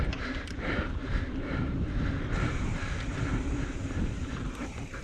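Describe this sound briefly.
A mountain bike rolling fast over a hard-packed dirt singletrack: steady tyre noise with knocks and rattles as the bike goes over bumps, and wind rumbling on the microphone.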